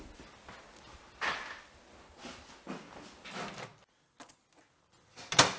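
Kitchen handling sounds, a refrigerator door and a plate, then a microwave oven door shut with a sharp clack about five and a half seconds in, followed by a few short keypad beeps.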